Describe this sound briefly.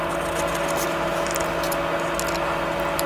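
Fingers fitting the small screw into the visor pivot clamp on a motorcycle helmet shell: faint light clicks and scratches of small parts on hard plastic.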